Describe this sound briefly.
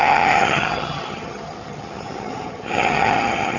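A woman breathing audibly while holding a seated yoga balance pose: slow breaths, about three in all.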